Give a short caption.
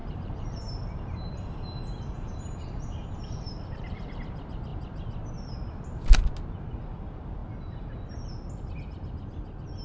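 Outdoor ambience: small birds chirping over a steady low background hum.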